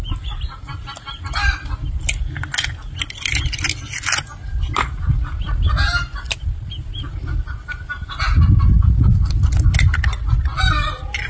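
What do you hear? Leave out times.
Chickens clucking and calling in short scattered bursts.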